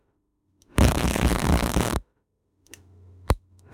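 Motor-driven ignition coil and module test bench switched on and off: a loud, harsh buzz of the spinning rig and firing coil stops abruptly, runs again for about a second, stops, then starts up again near the end. A faint low hum and a single sharp click sound in the second pause.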